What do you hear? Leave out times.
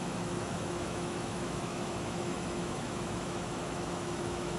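A steady low hum.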